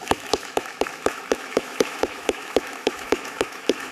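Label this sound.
applause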